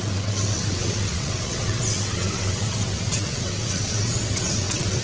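Steady low engine hum, with faint short high chirps now and then.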